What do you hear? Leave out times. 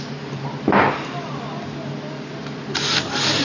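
Ryobi cordless drill running at high speed, its bit boring a hole through the rear spar guided by a drill jig block, with a steady high whine.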